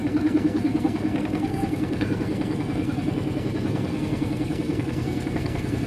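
A small engine running steadily at an even speed, with a fast, regular firing beat.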